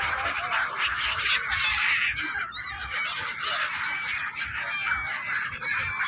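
A large flock of gulls calling, a dense chatter of many short overlapping cries, with a few clearer, higher calls standing out near the end.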